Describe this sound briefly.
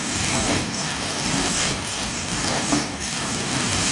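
Sheet-metal laser cutter cutting 2 mm aluminium.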